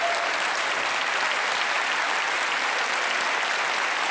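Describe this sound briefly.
Large audience applauding steadily, dense continuous clapping.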